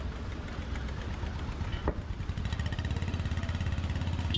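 Small motorcycle engines running close by, a low, fast-pulsing rumble that grows louder as a motorcycle passes alongside. There is a brief click about two seconds in and a short high squeak near the end.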